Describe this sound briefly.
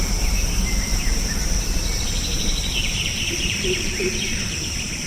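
Forest ambience: a steady high-pitched insect drone.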